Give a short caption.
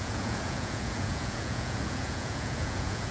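Steady, unbroken rush of water from the 70-metre La Fortuna waterfall plunging into its pool.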